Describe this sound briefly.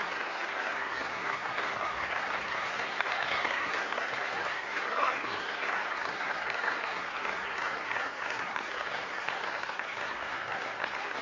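Concert audience applauding steadily.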